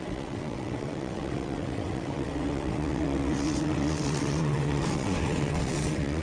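JR West limited express electric train moving along a station platform: a steady low hum that grows louder, with brief hissing a few seconds in and again near the end.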